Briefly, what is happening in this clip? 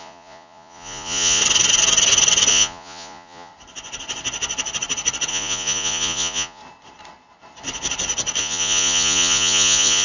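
Hand file scraping across the spine of a 52100 steel knife blank held in a vise, cutting a row of small notches.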